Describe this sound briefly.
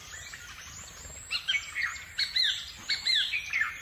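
A chorus of many small songbirds chirping, with quick, falling chirps overlapping one another throughout.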